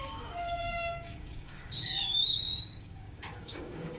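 Metal gate hinges squealing as a small steel gate is swung open, a drawn-out squeal that slides lower over the first second and a half, then a second, higher squeal about two seconds in as the gate moves again.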